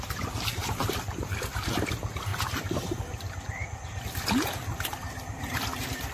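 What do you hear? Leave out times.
Hands splashing and sloshing in shallow muddy water, with scattered wet slaps and clicks as someone gropes through mud and weeds for fish.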